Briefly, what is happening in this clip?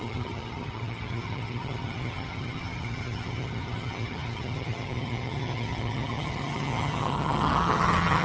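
Jet airliner engines running, a steady low rumble with a thin high turbine whine.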